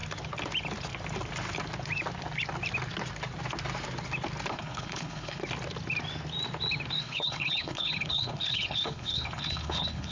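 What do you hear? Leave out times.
Ducklings peeping continually in short high calls.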